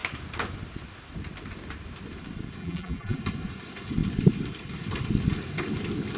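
Storm wind gusting against the microphone in an uneven low rumble that swells about four seconds in and again near the end, with scattered sharp taps over it.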